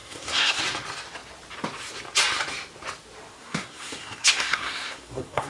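Pages of a large hardcover photo book being turned and smoothed by hand: a series of soft paper swishes and rustles, the loudest about two and a half seconds in.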